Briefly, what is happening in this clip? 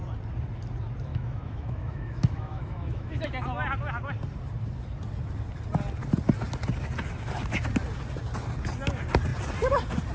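Football players shouting to each other during play.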